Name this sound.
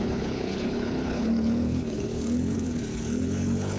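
ATV engine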